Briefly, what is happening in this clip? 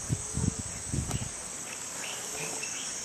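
Steady high-pitched drone of a forest insect chorus.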